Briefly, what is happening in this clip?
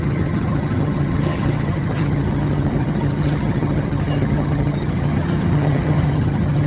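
Cummins ISC diesel in a 1999 NovaBus RTS transit bus idling steadily, heard on board.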